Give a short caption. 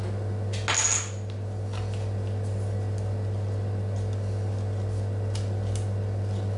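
Scattered clicks and light metallic taps as the plastic and metal panels on a laptop's underside are handled and the metal plate over the hard drive is taken off.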